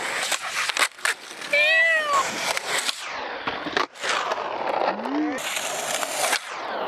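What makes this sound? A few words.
skateboard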